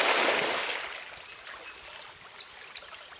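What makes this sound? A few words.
dog splashing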